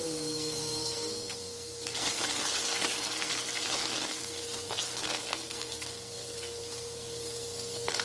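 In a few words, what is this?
vacuum cleaner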